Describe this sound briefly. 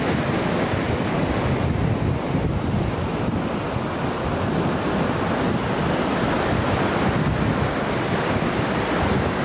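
Pacific Ocean surf washing onto the beach in a steady, continuous wash, with wind rumbling on the microphone.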